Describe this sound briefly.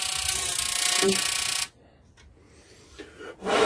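High-voltage supply driving a plasma discharge through a tube, giving a loud raspy buzz with a few steady tones.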